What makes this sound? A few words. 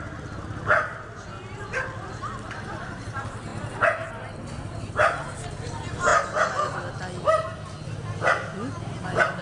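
dog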